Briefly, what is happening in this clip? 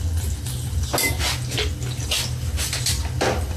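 Cooking pan and metal utensils clanking: about five sharp knocks.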